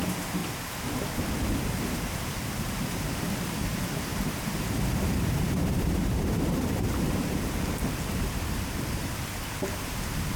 Kærengen, Taastrup, Denmark - Summer rain and thunder
Heavy rain and distant thunder. Dropping water makes some drum sounds
Pluie d’été et tonerre lointain. Des gouttes de pluis genèrent un bruit de percussion
3 August 2017, ~17:00